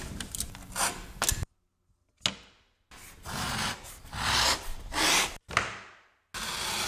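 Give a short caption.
Utility knife scoring and slicing drywall: several separate stretches of scraping cutting noise, each breaking off abruptly.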